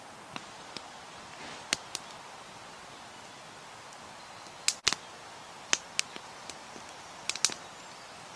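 Oak-wood fire crackling, with irregular sharp pops and snaps over a steady hiss, while hot water is poured from a kettle into a cast-iron teapot.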